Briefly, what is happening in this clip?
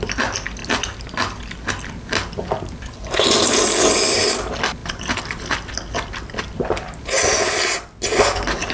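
Close-miked eating of clam kalguksu: wet chewing and mouth clicks throughout.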